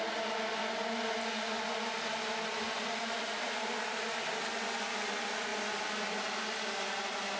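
A pack of 125cc two-stroke single-cylinder Grand Prix racing motorcycles accelerating away from the start grid together, many engines at high revs merging into one dense, steady sound.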